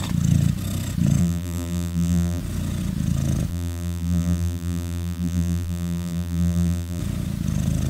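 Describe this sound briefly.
A mother cat purring while nursing her newborn kittens.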